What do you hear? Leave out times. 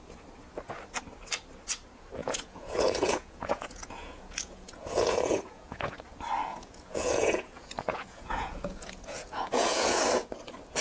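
Close-miked eating of instant noodles in broth.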